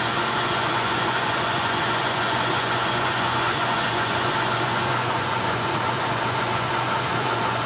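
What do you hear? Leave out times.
Metal lathe running steadily while turning a bushing from 660 bearing bronze: an even machine hum holding a few fixed tones.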